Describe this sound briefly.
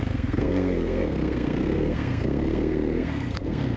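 Off-road dirt bike engine under way on a rough trail, its pitch rising and falling repeatedly as the throttle is opened and closed.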